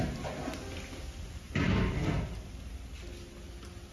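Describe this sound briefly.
A large aluminium wok lid being lifted and handled, with metal clanks and knocks against the wok and the metal basin. There are three knocks.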